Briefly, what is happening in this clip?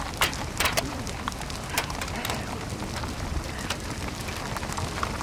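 Rain and scattered hailstones pelting the camera, sharp irregular taps over a steady rushing noise.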